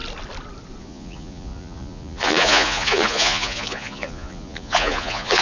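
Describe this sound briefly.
Kayak paddle strokes: the blades dip and splash into the water.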